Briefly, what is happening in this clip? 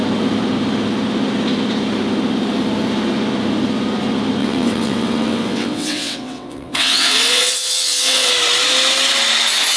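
Handheld electric angle grinder grinding sheet metal, its motor tone sagging each time the disc is pressed into the work and rising again as it eases off.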